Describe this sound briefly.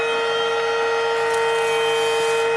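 Woodworking jointer running with a steady whine, its cutterhead shaving a pine board in three bursts of rushing cutting noise as the board is pushed over the knives.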